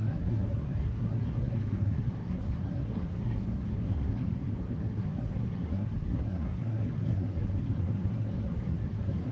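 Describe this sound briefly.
Jet airliner cabin noise on the descent to landing, heard at a window seat beside the engine: a steady low rumble of engine and airflow with a faint steady hum.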